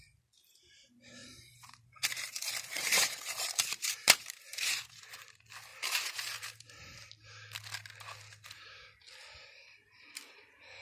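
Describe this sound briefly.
Scored asphalt roof shingles being torn apart and handled: a run of rough tearing and crunching with sharp snaps.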